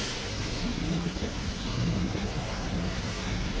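Wind buffeting the microphone in a steady low rumble, over the wash of breaking surf.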